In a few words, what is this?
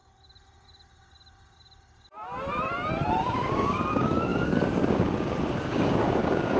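sound effect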